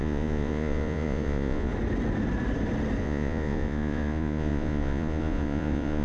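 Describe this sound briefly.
Small autonomous RC car's electric motor and gears whining as it drives, the pitch rising and falling with its speed, picked up loud by a camera mounted on the car itself.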